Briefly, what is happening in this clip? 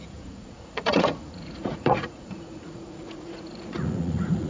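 Scattered knocks and taps of boards and hand tools being handled on a wooden workbench.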